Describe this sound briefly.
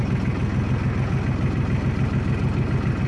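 Farm tractor's engine running steadily at idle, heard from close by on the tractor itself.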